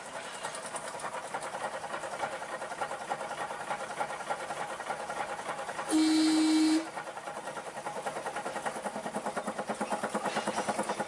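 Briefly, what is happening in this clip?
Small narrow-gauge diesel locomotive approaching with a freight train, its engine beat growing louder as it nears.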